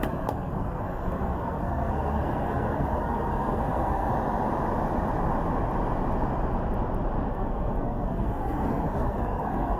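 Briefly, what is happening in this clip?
Steady road noise of a car being driven: a low rumble of tyres and engine.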